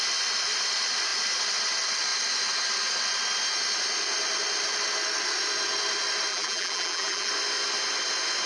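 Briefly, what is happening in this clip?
CNC lathe running under power, its spindle turning brass bar stock while the turning tool cuts it: a loud, steady machine whine with several high tones.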